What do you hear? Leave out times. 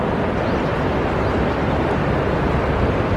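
Steady rush of shallow river water flowing over stones.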